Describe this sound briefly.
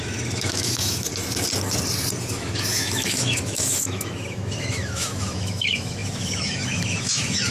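Budgerigars chirping and chattering in short, high calls.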